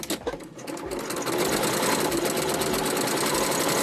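Electric sewing machine stitching under foot-pedal control. It starts in a few short stop-start bursts, then speeds up into a fast, steady run of stitches.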